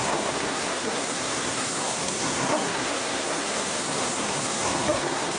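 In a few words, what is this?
rowing machine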